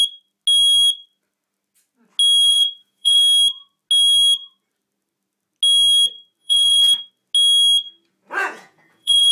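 Smoke alarm sounding a loud, high, piercing beep in groups of three with a pause between groups, the temporal-three fire-alarm pattern. A dog gives one short bark about eight seconds in.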